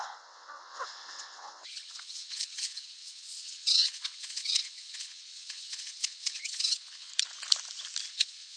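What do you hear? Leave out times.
A chicken foraging in dry pine straw and loose dug-up soil: faint, scattered rustles and sharp little ticks of scratching and pecking.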